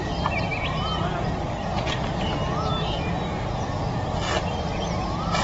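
Birds calling: one bird repeats a short rising-then-falling whistle about every two seconds, with fainter higher chirps between. Underneath is a steady low rumble, and near the end a half-second rush of noise is the loudest moment.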